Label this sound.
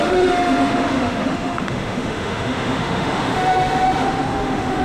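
electric train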